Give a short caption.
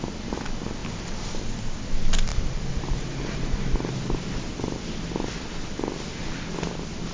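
Kitten purring close to the microphone, a steady low rumble.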